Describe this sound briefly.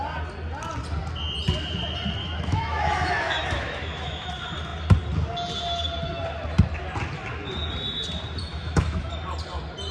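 Echoing indoor sports-hall sound during volleyball play.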